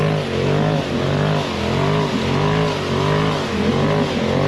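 Lifted side-by-side UTV's engine revving up and down over and over, about twice a second, as it is throttled hard through deep, sticky mud.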